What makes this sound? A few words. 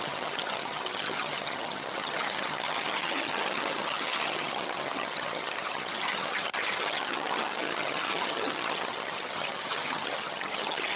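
lake water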